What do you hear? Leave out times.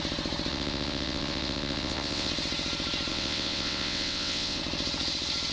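Engine-driven circular saw bench ripping a coconut log.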